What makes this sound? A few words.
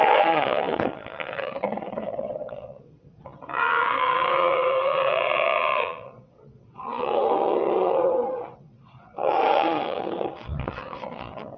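human voice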